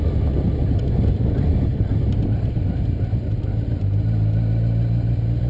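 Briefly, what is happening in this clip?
Motorcycle engine heard from the rider's seat while riding.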